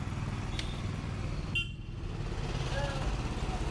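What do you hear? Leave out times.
Motor vehicle engines running on the road close by, a steady low rumble.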